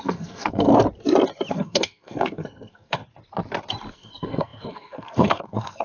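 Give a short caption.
Irregular clicks, knocks and plastic rattles of a Mercedes W203 fuel pump module being worked loose and lifted out of the fuel tank by hand.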